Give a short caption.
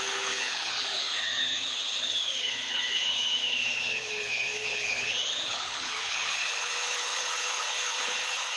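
Handheld electric power tool cutting wood, its motor running with a steady high whine.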